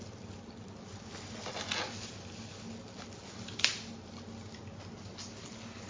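Snow crab legs being cracked apart by gloved hands: a brief crunchy crackle about one and a half seconds in, then one sharp snap of shell about three and a half seconds in, over a faint low hum.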